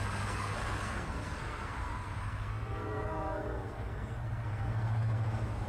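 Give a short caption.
CSX GE CW44AC (AC4400CW) diesel locomotive approaching at the head of a loaded grain train: a steady low engine drone that grows louder.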